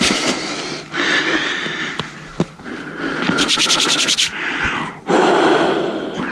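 Hands rubbed briskly together, rapid rasping strokes in two spells of about a second each. Breaths and rustling come in between, along with a couple of sharp clicks.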